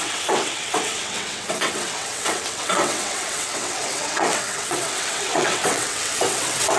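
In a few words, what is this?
stirring pan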